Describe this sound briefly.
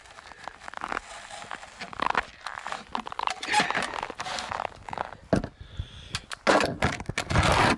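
Close handling noise: winter clothing rustling and snow crunching.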